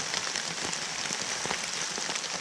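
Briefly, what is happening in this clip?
Steady rain falling, with many small drops hitting a stretched rain poncho and wet leaf litter.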